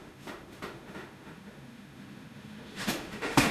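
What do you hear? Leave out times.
Blacksmith's hammer striking steel on an anvil while forging a tong half from 1-inch round sucker rod.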